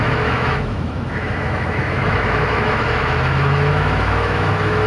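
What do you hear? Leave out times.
A 1999 Chevy Suburban's 6.5 L turbo-diesel V8 running through its stock factory exhaust.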